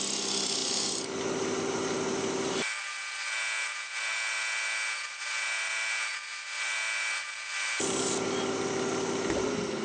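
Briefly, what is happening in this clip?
Wood lathe starting up and running at about 2000 RPM with a steady hum.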